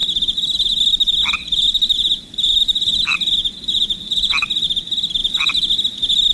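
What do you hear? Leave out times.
Crickets chirping in a steady, pulsing high chorus.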